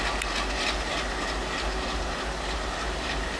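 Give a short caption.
An Indian Railways WDM-3A ALCO-type diesel locomotive running with a steady low rumble, together with freight wagon wheels on the rails and a couple of sharp metallic clicks.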